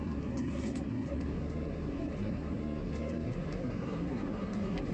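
Deutz-Fahr tractor's engine running steadily as it drives along the road, heard from inside the cab.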